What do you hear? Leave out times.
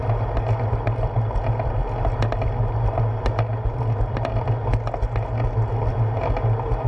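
Steady rumble and rattle of a bicycle rolling along a concrete sidewalk, carried through a handlebar-mounted GoPro in its housing, with frequent sharp clicks and knocks from bumps in the path.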